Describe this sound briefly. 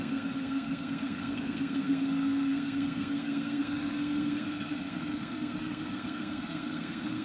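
Eurocopter AS350 B2 Ecureuil helicopter's Turbomeca turboshaft engine and main rotor running on the ground.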